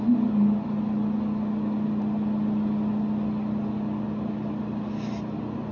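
A steady low hum runs throughout, with two brief low blips just after the start. About five seconds in comes a short soft swish of the ink brush across the paper.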